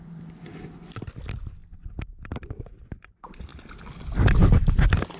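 Clicks and light knocks of fly line and rod being handled, then near the end a loud rough rush with splashing, about a second long, as the rod is swept up and a brown trout is hooked at the surface.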